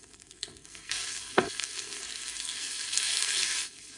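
Pieces of cruchade (set cornmeal porridge) frying in hot oil in a frying pan: a steady sizzle that starts about a second in and grows louder near the end, with one sharp knock early in it.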